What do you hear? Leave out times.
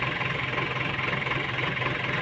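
JCB 3DX Super backhoe loader's diesel engine idling steadily, an even low hum with no knocks or changes.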